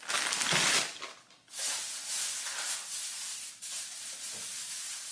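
Plastic crinkling and rustling. A frozen hash brown bag is handled noisily for about the first second and a half, then plastic shopping bags rustle more softly as groceries are taken out of them.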